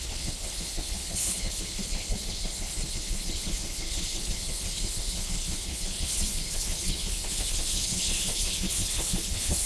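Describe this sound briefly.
Outdoor ambience.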